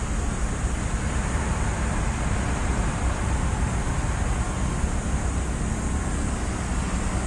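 Steady low rumble of motor traffic, unbroken and even in level.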